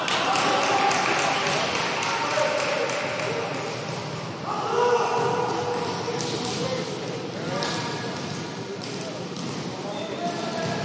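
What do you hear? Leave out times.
Echoing shouts from futsal players and coaches, some of them held calls, with the thuds of the ball being kicked and bouncing on the indoor court.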